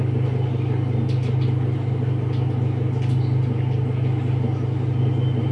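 A steady low mechanical hum, unchanging in level, with a few faint clicks on top.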